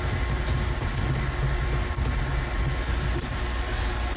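Computer keyboard typing: light key clicks at irregular intervals over a steady low hum.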